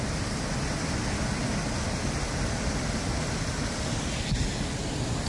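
Fountain water spilling steadily over the rim of the sculpture's pool, a constant rushing splash. A single short knock comes about three-quarters of the way through.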